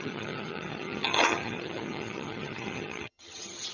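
A pan of curry simmering on a gas stove with a steady hiss, and one short clatter of metal cookware about one and a half seconds in. Near the end it cuts abruptly to water running in a tiled bathroom.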